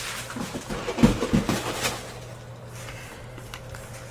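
Small cardboard hobby boxes handled and set down on a table: rustling and a few soft knocks about a second in, followed by a low steady hum.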